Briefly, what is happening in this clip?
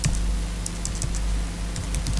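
Computer keyboard typing: irregular keystroke clicks.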